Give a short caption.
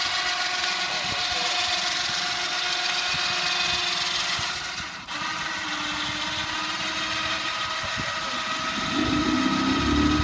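Aquatic weed harvester's engine and hydraulic drive running with a steady, high whine as the machine unloads its basket of cut weeds onto the bank.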